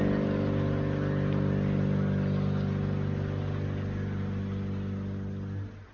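Solo piano holding a final chord that slowly fades, then is cut off sharply near the end as the piece finishes.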